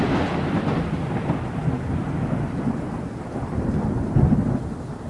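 Thunder rolling over steady rain, fading slowly and swelling again with a further rumble about four seconds in.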